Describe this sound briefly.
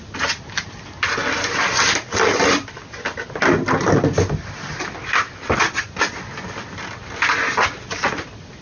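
Tape being peeled off a foam packing box and the foam pieces handled: irregular rustling, crackling and scraping with a few sharper knocks.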